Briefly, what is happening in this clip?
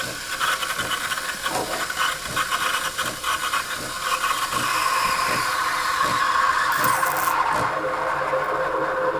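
Breville Barista Touch steam wand automatically frothing milk in a stainless steel pitcher: a crackling, sputtering hiss as air is drawn into the milk, settling into a smoother hiss with a steady tone as the milk heats.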